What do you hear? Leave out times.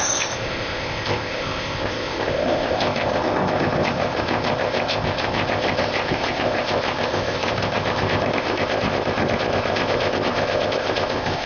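Brother Innov-is 700E embroidery machine stitching lettering: a steady run of rapid needle strokes.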